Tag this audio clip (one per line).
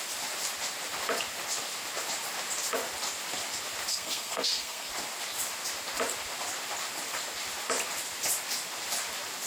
leak
rythm